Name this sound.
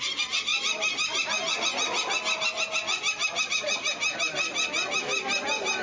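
falcon chick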